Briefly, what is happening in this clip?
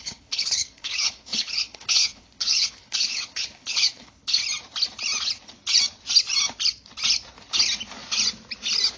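Baby parrot chick begging while being spoon-fed hand-feeding formula.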